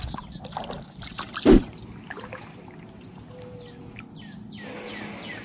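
Small water and handling sounds around a kayak, with one sharp thump a little under two seconds in. Faint bird chirps come in the second half.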